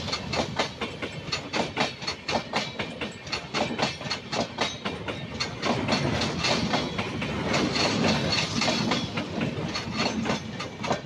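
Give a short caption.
Freight train passing at speed, its wheels clattering rapidly over the rail joints.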